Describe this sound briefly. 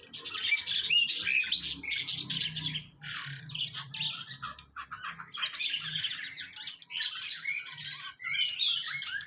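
Mixed aviary flock of lovebirds, budgerigars and other small cage birds chattering: a dense mix of shrill squawks and chirps with a few brief lulls.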